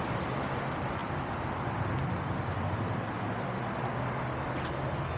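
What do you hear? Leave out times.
Motor-vehicle engine running steadily at idle, with a steady wash of traffic noise.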